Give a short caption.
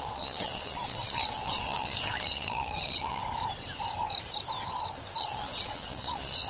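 Bush chorus of insects and frogs.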